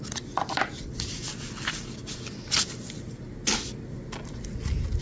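Pokémon trading cards and packs handled on a table: soft rustling and sliding with a few sharp clicks, two close together under a second in and a louder one a little after halfway.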